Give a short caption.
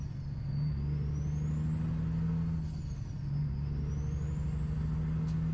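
Semi truck's diesel engine accelerating up through the gears, heard from inside the cab. The engine note and a high whine climb together in each gear and drop at each upshift, about six shifts, each gear held longer than the one before.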